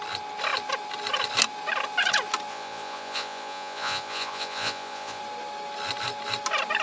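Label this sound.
sewing machine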